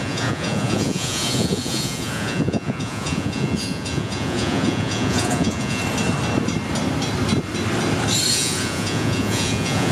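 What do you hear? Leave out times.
Double-stack container well cars of a freight train rolling past, wheels rumbling and clicking steadily over the rail joints.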